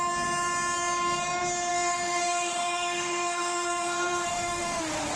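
Indian Railways express locomotive's horn, held as one long multi-tone blast as the train approaches at speed. About five seconds in, the horn's pitch drops as the locomotive passes, and the rushing noise of the coaches going by takes over.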